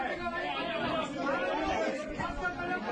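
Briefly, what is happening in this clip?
A crowd of people all talking at once, with many overlapping voices and no single speaker standing out.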